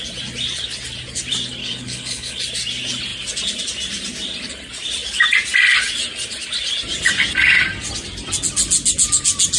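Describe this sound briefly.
A flock of budgerigars chattering and chirping.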